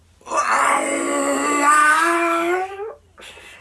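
A man's long, drawn-out wail of distress, lasting about two and a half seconds and rising in pitch at its end, acted out as a show of feeling overwhelmed. It is followed by a short, fainter breathy exhale.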